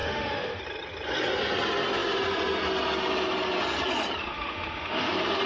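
Radio-controlled construction vehicle model running, a steady mechanical whir that drops away briefly twice and picks up again.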